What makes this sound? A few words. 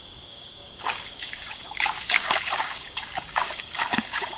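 water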